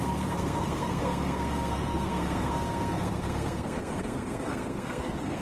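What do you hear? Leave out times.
Vehicle driving on the road: a steady engine drone with tyre and wind noise, with no rise or fall in pitch.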